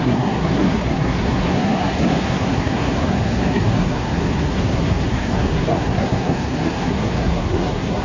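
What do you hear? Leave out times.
Ocean surf breaking on a sandy beach, a steady rushing noise with wind on the microphone.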